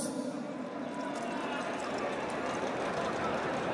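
Crowd of spectators in a bullring's stands: a steady murmur of many overlapping voices, with no single voice standing out.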